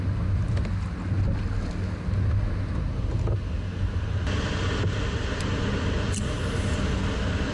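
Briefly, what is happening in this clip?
Steady rushing noise of wind on the microphone and moving river water, with a few faint clicks.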